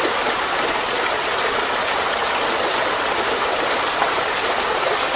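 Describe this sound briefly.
A small waterfall pouring into a shallow rocky pool, with the stream running below it: a steady, even rush of water.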